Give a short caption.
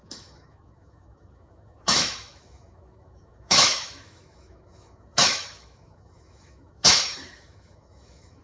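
Plate-loaded barbell touching down on the floor between lifts.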